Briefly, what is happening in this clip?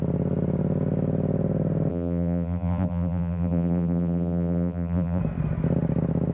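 Yamaha XSR700's 689 cc parallel-twin running through an Akrapovic carbon full-system exhaust with the dB killer removed, ridden in traffic. The exhaust note climbs in pitch under throttle and breaks off or drops back between pulls, over and over.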